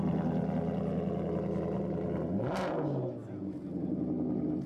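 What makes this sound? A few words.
car exhaust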